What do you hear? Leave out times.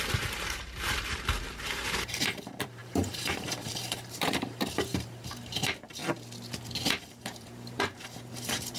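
Plastic wrapping crinkling and rustling as bunches of bok choy are unwrapped.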